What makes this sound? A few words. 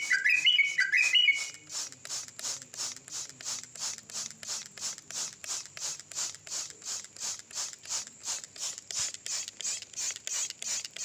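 bulbul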